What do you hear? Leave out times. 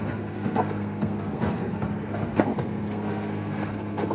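An engine running with a steady hum, under scattered scrapes and knocks of hand tools working wet concrete over slab rebar.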